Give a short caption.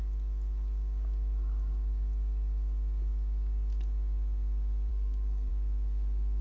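A few faint computer keyboard clicks as text is typed, over a steady low electrical hum.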